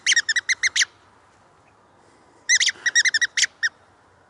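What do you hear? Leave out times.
A rubber squeaky toy ball squeezed rapidly in two runs of high squeaks.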